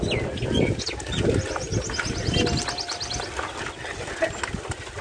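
Small birds chirping, including a rapid high trill about two seconds long, over a low rumble.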